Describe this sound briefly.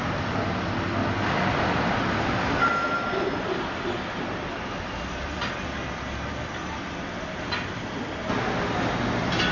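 Steady drone of engines running on a construction site, with a few light metallic clicks and clanks from work on the rig.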